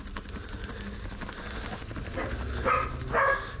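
Plastic bag of dry groundbait powder being handled with a faint rustle, followed by two short pitched calls about three seconds in.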